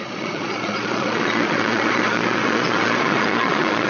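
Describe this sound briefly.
Diesel engines of heavy earthmoving machines, dump trucks and a Komatsu D31P crawler bulldozer, running under load.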